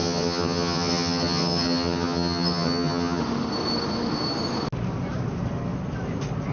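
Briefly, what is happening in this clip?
Taiwan High Speed Rail 700T train pulling into an underground station.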